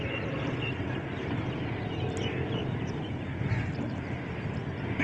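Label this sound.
bird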